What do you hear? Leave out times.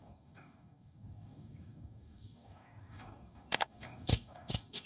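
Velvet-fronted nuthatch calling.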